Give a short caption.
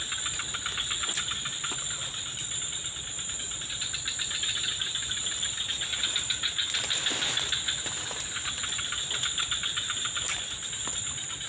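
Chorus of tropical insects calling without pause: a constant high whine over a fast, dense pulsing trill.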